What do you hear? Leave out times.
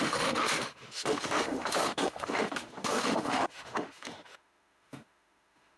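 Parallel bar clamps being loosened and taken off a glued-up wooden panel.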